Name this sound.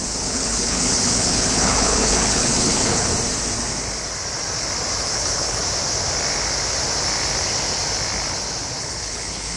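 insects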